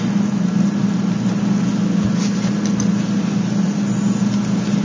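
A steady low hum, like a small motor or appliance running, with a few faint light clicks about halfway through.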